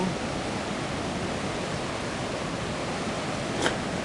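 Steady rush of a flooded river pouring through whitewater rapids, with one brief click near the end.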